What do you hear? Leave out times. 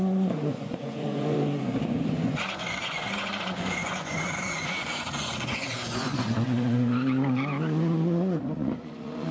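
Škoda Fabia R5 rally car's turbocharged four-cylinder engine at full throttle, its pitch climbing and dropping sharply again and again through quick gear changes, over several passes of the car.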